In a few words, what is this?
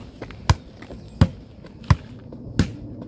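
exercise ball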